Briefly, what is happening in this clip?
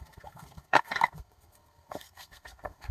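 Graphite pencil scratching on paper in short, irregular strokes while sketching, with a few light sharp taps.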